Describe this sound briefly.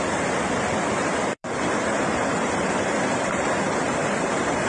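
Flowing water: a steady, even rush with no tones or rhythm.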